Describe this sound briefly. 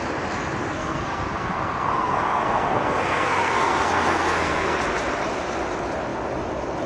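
Boeing 737 jet engines running at taxi power as the airliner rolls past, a steady rushing noise that swells a little a few times, mixed with wind on the microphone.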